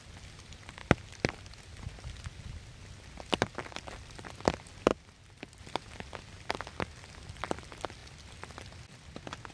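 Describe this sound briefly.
Rain falling on a tarp shelter: a steady hiss of rain with sharp, irregular ticks of single drops striking the fabric.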